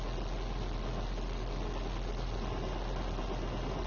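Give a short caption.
Diamond HK36 Super Dimona motor glider's piston engine and propeller running steadily, heard from inside the cockpit as a constant drone.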